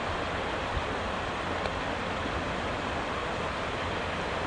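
Steady rush of muddy landslide runoff water flowing across a debris-strewn road.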